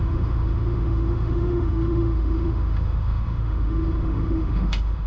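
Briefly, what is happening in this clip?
Chenglong concrete mixer truck's diesel engine running under load as the truck drives off, heard from inside the cab.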